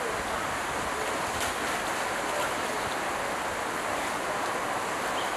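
Steady rush and splash of water in a shallow pool as otters splash and play in it, with one sharp click about a second in.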